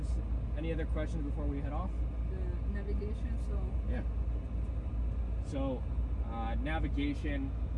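People talking quietly inside a car cabin, over a steady low rumble.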